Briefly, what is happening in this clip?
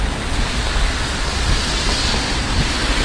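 Heavy tropical rain with a steady hiss.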